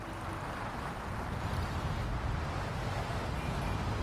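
Road traffic: cars and motor scooters going by, a steady rush of engines and tyres that swells up at the start.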